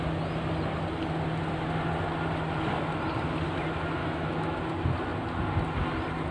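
Steady low hum of a large tanker ship's machinery close offshore, over wind on the microphone and small waves washing on the shore.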